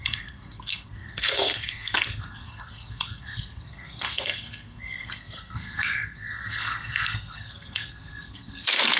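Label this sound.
footsteps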